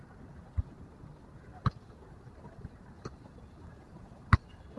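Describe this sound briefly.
A football being kept up in the air between players, struck by bare feet, thighs and head.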